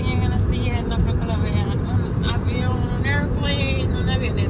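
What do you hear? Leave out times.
Steady road and engine rumble inside a moving car's cabin, with voices over it.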